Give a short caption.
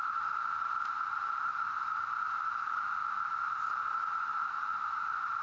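Chorus of 17-year periodical cicadas (Magicicada, Brood II), many males singing at once in a loud, steady, unbroken drone.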